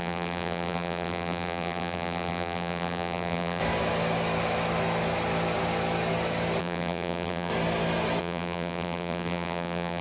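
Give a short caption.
Steady hum of sawmill machinery running.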